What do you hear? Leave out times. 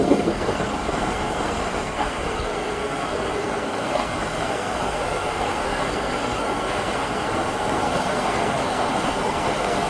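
Motorcycle running along a road with steady wind and road noise.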